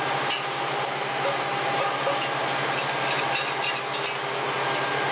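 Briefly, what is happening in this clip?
Small pellet-making machine running steadily with an even motor hum.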